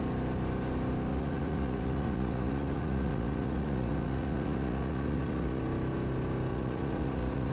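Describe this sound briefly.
Ski tow boat's engine running steadily at high speed while pulling a barefoot skier, its note holding even over a rushing noise.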